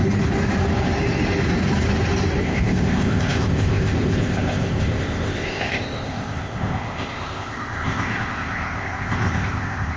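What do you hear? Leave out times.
Double-stack container train's well cars rolling past, wheels clattering on the rails with a steady tone in the noise.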